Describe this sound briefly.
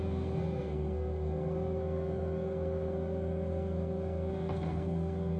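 Bobcat S650 skid steer loader's diesel engine running under load while the machine works its bucket.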